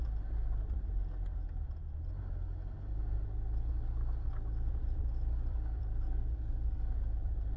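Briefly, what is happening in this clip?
UAZ off-road vehicle driving slowly along an overgrown forest track, its engine noise steady and deep.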